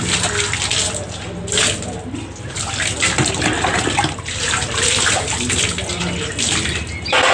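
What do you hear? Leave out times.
Water poured from a plastic mug over stainless steel bowls and plates, splashing onto a wet concrete floor while the dishes are rinsed, with a few sharp knocks of the steel dishes.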